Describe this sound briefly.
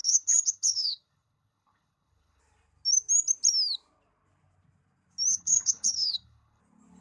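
Sunbird call.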